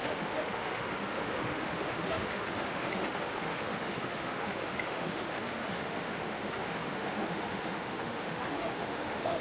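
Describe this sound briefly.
Small rocky creek flowing over and between boulders: a steady rush of running water with small splashes.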